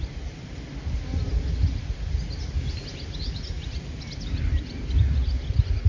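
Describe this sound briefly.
Wind rumbling unevenly on the microphone.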